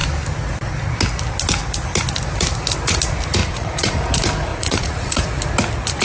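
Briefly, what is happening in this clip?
Wood campfire of twigs and branches crackling.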